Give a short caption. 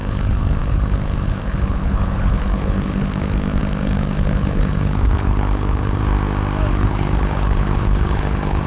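Diesel engine of a wheeled padfoot soil compactor running steadily.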